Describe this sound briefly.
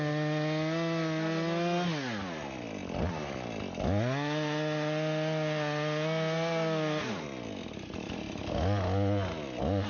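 Two-stroke chainsaw cutting through logs at full throttle. The engine note drops as the throttle is released and rises again for the next cut.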